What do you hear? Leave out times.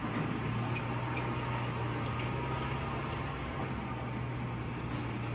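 Diesel engine of a yellow Indo Power pick-and-carry crane running at a steady idle.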